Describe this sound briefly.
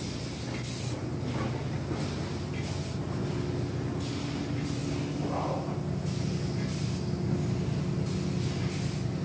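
Plastic blow-molding production line running: a steady machine hum with many short hisses of compressed air from the blowing and pneumatic handling.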